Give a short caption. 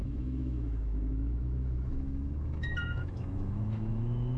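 Beijing X7's 1.5-litre turbo engine and custom catback exhaust under hard acceleration: the engine note rises in pitch, drops at a gear change and rises again.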